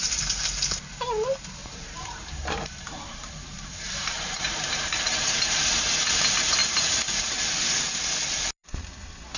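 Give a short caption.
Chopped onion frying in hot oil in a stainless steel kadhai.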